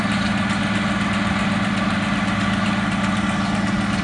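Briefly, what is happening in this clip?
International Harvester tractor's diesel engine running steadily under load while pulling a Vermeer 504N round baler through windrowed hay.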